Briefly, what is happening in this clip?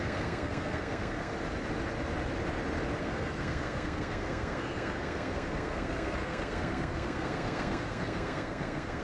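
Motorcycle riding at speed with loud, steady wind rush over the engine, easing a little as the bike slows.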